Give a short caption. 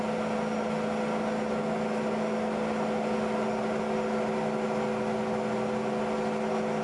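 Steady cabin drone of a Bombardier CRJ-200's rear-mounted General Electric CF34 turbofans at ground idle: a constant hum of several steady tones over a hiss of cabin air.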